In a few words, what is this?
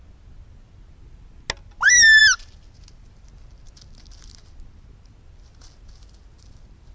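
fox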